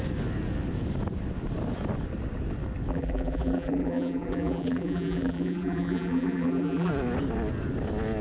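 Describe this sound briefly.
Enduro dirt bike engine revving up and down over and over, its pitch swinging quickly with the throttle, over a constant low rumble.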